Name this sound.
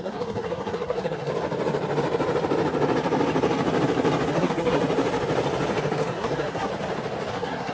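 rumble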